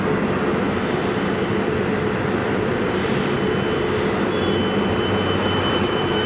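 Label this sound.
electric train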